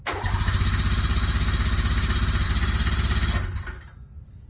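Electric starter cranking a 500cc Rotax two-stroke snowmobile engine for about three seconds, with a fast even chugging under a high whine, then cutting off suddenly without the engine catching: the trouble was a bad spark plug.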